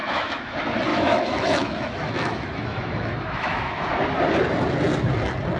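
Delta-wing fighter jet flying past overhead: a loud, steady rush of jet engine noise.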